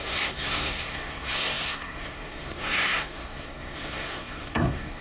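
Disc brake rotor scraping against the brake backing plate as it is turned by hand, in four short scrapes, then a single knock near the end. The scrape is the sign that the rotor does not clear the backing plate.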